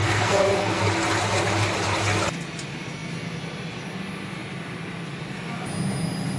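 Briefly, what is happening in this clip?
A 15 kW basket mill running in a tank of liquid: a steady motor hum under the churning, splashing rush of the stirred liquid, which grows louder.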